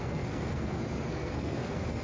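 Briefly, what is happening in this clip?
Heavy factory machinery running steadily with a dense, low rumble.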